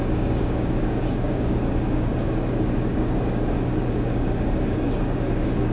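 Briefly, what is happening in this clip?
Steady, loud drone of a running machine with a strong low hum, unchanging throughout.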